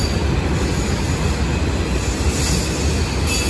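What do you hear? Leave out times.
A train running on the rails, with a steady low sound of wheels and cars.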